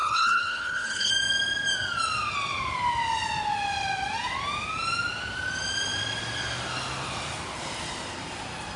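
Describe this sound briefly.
Police siren on a Met Police BMW X5 in wail mode.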